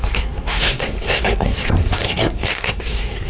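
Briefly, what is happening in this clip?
Hands squeezing and pressing slime, making sticky popping and crackling sounds.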